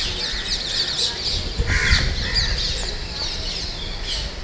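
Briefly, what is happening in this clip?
Crows cawing.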